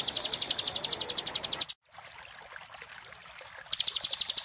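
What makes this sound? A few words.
prinia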